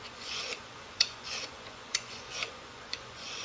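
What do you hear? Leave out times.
Short rasping strokes of a hand pillar file on a steel rivet head, dressing down the rivet that holds the gas piston to a PSL bolt carrier until it is flush.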